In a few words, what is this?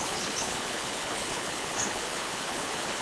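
forest ambience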